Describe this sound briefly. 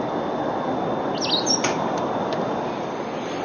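Common kingfisher giving short, high, shrill calls.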